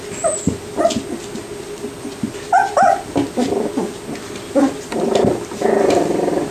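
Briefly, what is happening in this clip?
Three-week-old Welsh Corgi Cardigan puppies whimpering in short, high squeaks.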